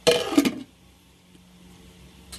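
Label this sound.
metal plate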